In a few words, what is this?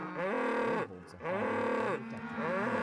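cattle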